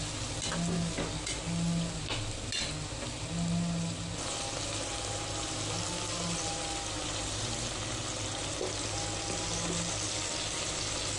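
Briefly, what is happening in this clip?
Sliced brinjal, onion and tomato frying in oil with a steady sizzle. A spatula scrapes and clacks against the pan in bursts.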